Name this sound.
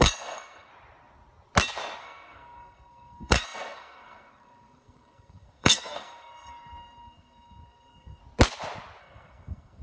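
gunshot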